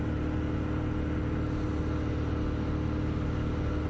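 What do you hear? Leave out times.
Cessna 172's single piston engine and propeller running steadily in flight, with a constant hum heard from inside the cabin.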